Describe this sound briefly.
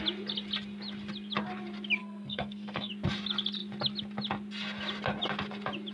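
Kadaknath chicks peeping in repeated short, high cheeps, with scattered sharp clicks and knocks from the chicks being handled.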